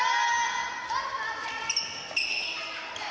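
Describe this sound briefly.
Many children's voices shouting and calling together in a large gym hall, with a few sharp thuds of a dodgeball being thrown, caught or bouncing on the wooden floor, about three in all.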